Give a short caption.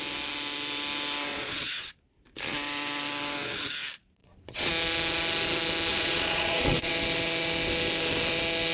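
DeWalt DCH172 20V Max compact cordless SDS-plus rotary hammer drilling into a concrete slab.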